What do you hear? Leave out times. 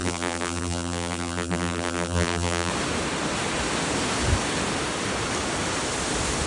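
Small Atlantic waves breaking and washing up a sand beach: a steady rush of surf, with a few short low wind buffets on the microphone.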